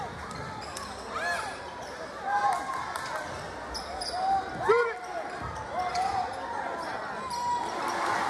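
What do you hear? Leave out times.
Basketball game sounds on a hardwood gym court: sneakers squeaking in short chirps as players cut and stop, and the ball bouncing, over crowd chatter.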